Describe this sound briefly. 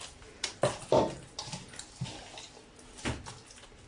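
Hands kneading and rubbing an oily spice marinade into a piece of lamb in a stainless steel bowl: irregular wet squelches and slaps of meat, a few of them sharp, over a faint steady hum.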